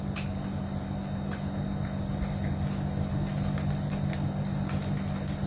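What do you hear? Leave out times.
Several cats crunching dry kibble from stainless steel bowls, with irregular small clicks of teeth and kibble against the metal, over a steady low hum.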